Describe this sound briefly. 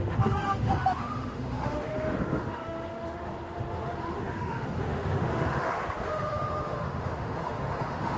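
Loud soundtrack of an arcade motion-simulator ride, continuous throughout, mixed with riders' voices and laughter that rise and fall in pitch.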